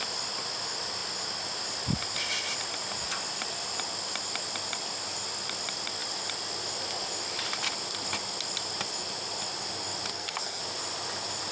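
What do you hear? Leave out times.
Insect chorus in the grass.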